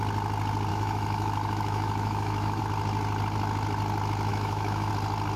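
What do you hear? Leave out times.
Engines of a crawler bulldozer and the pulling trucks running steadily under load as the stuck dozer is winched out of a mudhole.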